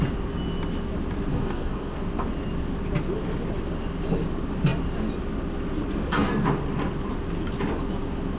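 Wooden chopsticks clicking and scraping against a metal plate as the last noodles are picked up, with a louder clatter about two thirds of the way through, over a steady low rumbling hum.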